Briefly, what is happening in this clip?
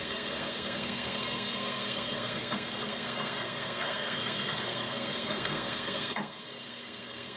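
Drill press running steadily with a 3/16-inch reamer in an aluminium casting, a constant hum with a high whine over it. The level dips slightly a few times.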